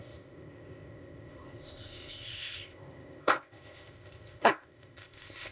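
A brief high, wavering cry about one and a half seconds in, then two sharp knocks about a second apart, followed by the rustle of cotton wool being pulled apart.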